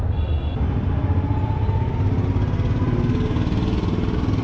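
Street traffic with motor vehicle engines running close by and a steady low rumble. A brief high beep comes about half a second in, and one engine note rises slowly in pitch over the next couple of seconds.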